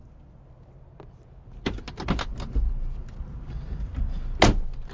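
Doors of a Mercedes G-Wagon being opened and people climbing in: a run of clicks, knocks and rustling, with one sharp bang a little before the end.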